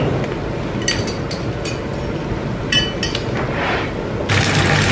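Two light, ringing clinks of tableware set down on a hard counter, about one and three seconds in. Near the end, food starts sizzling as it fries in a pan.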